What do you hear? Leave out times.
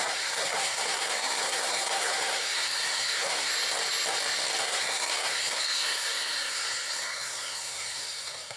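Electric hand mixer whipping egg whites in a stainless steel bowl, with irregular clicks over the motor's running.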